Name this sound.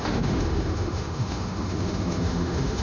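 thump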